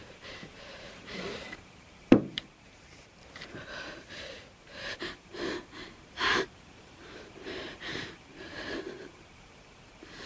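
A woman's heavy, gasping breaths and sobs, over and over, with a sharp knock about two seconds in, the loudest sound, followed by a lighter click.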